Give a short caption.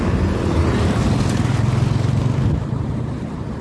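Road traffic going by on a street, with wind rumbling on the phone microphone.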